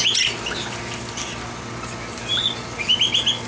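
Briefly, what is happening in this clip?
Caged cockatiels chirping in short runs of quick high notes, three bouts in all, over a steady low hum.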